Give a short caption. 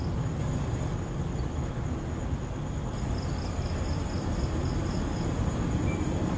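Night insects: crickets giving trains of rapid high chirps over a steady high insect drone.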